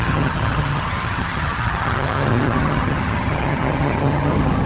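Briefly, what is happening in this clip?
Car driving in city traffic: steady engine and tyre noise with the sound of surrounding traffic.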